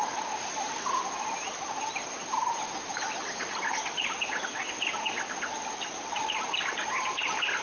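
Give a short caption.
Steady high-pitched drone of insects from the surrounding forest.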